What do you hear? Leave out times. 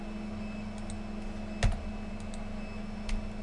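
A handful of sharp, scattered clicks from working a computer at the desk, over a steady low hum.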